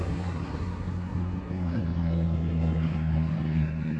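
Steady low engine drone of passing motor traffic, with a deep hum that strengthens a little after about a second and a half.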